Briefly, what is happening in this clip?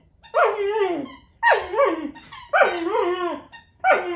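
Puppy whining over and over while holding a squeaky toy.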